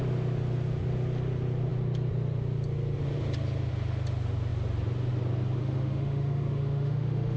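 Off-road vehicle engine running steadily on a trail, with a few light rattles or clicks along the way.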